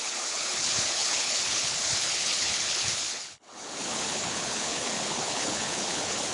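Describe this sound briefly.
Waterfall pouring into a rock pool: a steady rush of falling water.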